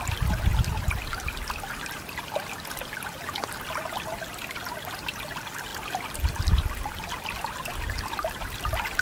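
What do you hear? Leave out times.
Steady, faint background hiss with a trickling, crackly texture and many tiny ticks.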